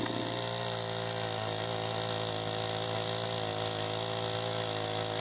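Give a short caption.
Chainsaw cutting into the seat logs of a pine log bench.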